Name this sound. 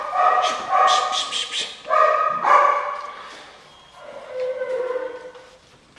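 puppy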